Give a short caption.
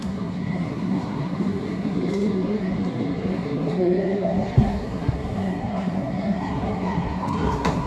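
London Underground District Line train in the station: a short run of door-warning beeps, a rushing hiss.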